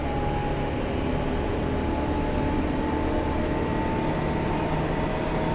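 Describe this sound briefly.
Running sound heard on board a Tobu 9000 series electric train: steady rail rumble with a motor and gear whine that rises slowly in pitch as the train gathers speed.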